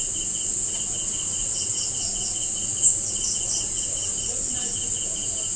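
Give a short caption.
Insects chirping.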